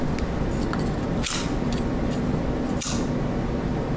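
Pocket lighter flicked to light a jar candle: two sharp clicks about a second and a half apart, over a faint steady low hum.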